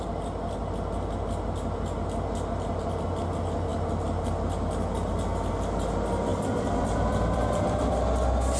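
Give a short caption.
A train passing on the line.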